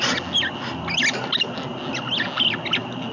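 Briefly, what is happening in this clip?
Budgerigars chirping and chattering in short rising and falling chirps, in scattered groups.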